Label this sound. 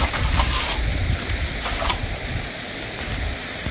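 trowel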